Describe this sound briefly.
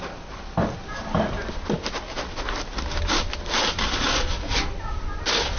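Scrapes, rustles and light knocks as a scrap-metal form board is worked loose from the edge of a hardened concrete pad.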